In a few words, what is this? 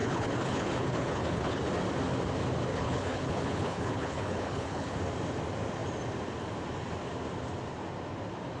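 freight train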